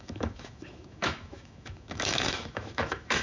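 Tarot cards being shuffled by hand: scattered card flicks, then a short dense run of card-edge clicks about two and a half seconds in.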